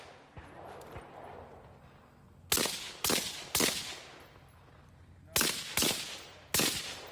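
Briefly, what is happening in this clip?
Semi-automatic rifle shots: about a dozen in quick pairs and a triple.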